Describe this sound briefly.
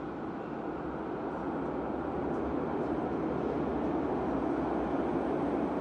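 Madrid Metro 9000-series train approaching through the tunnel and slowing into the station.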